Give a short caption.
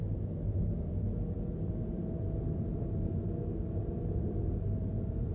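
Steady low rumble of a car driving, heard from inside the cabin.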